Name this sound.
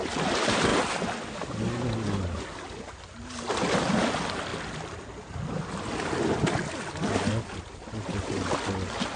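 water splashing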